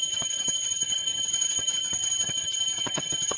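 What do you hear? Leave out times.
Pooja hand bell rung continuously during the aarti.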